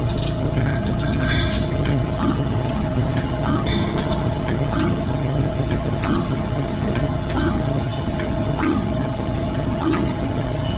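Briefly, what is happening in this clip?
AP100 automatic labeling machine with an L261 feeder running: a steady motor hum and whir.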